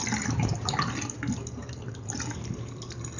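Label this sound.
draining water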